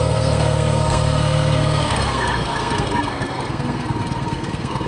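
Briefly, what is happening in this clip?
1973 International Farmall 140's four-cylinder gasoline engine running steadily.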